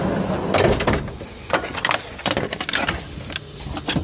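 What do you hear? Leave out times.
Work van's sliding side door and pull-out parts tray being opened: a run of uneven clicks, knocks and rattles.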